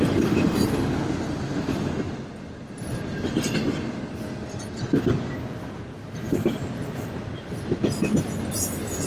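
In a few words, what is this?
freight train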